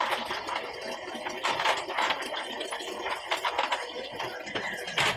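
Water splashing and sloshing as a puppy is washed by hand over a bucket, with scattered small clicks and two sharper knocks, about one and a half seconds in and near the end.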